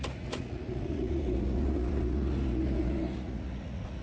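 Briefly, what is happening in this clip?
A road vehicle passing.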